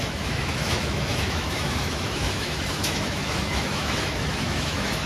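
Steady machinery din from a refrigerator recycling line, a constant rushing roar from its shredding, conveying and sorting machines, with a few faint ticks of scrap.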